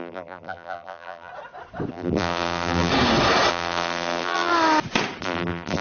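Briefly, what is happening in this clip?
Leftover New Year's fireworks going off on pavement.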